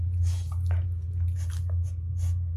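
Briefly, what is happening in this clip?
A Rottweiler panting with its mouth open, with irregular wet mouth clicks and smacks, over a steady low hum.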